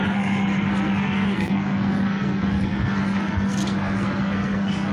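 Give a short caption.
A steady vehicle hum: one constant low tone held under an even hiss, with a few faint clicks.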